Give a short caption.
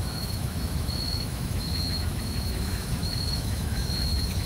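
Insect chirping: a high, steady trill in short repeated bursts, over a low, steady rumble.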